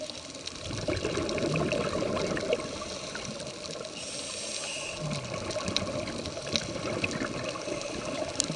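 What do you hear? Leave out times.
Underwater camera audio of a scuba diver breathing through a regulator.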